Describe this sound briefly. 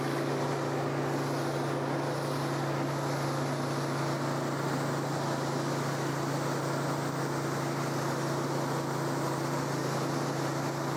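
Troy-Bilt gas pressure washer's small four-stroke engine running steadily just after a cold start.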